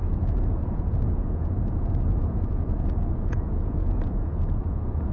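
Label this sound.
wind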